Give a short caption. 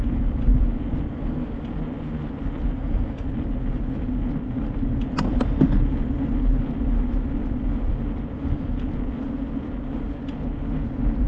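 Steady road noise of a mountain bike ride: deep wind rumble on the camera microphone and tyre hum.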